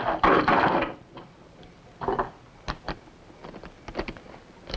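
Handling noise inside a wooden wagon: a rush of rustling cloth and bedding near the start, then a few light wooden knocks and clicks spread through the rest.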